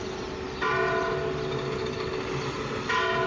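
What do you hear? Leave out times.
Church tower bell striking the hour of eleven.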